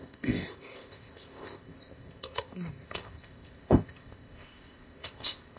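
Close-up eating sounds: wet chewing and lip smacks with several sharp clicks of spoons and mouths, and two short mouth sounds with a falling pitch, about half a second and four seconds in. A faint steady low hum lies underneath.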